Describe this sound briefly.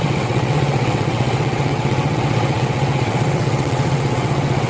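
Band sawmill running with a steady, even drone from its drive and spinning blade while a large log moves through on the carriage.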